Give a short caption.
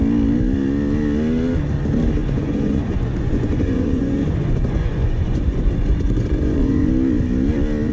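KTM 300 XC's two-stroke single-cylinder engine being ridden on a trail, its revs rising and falling constantly with the throttle.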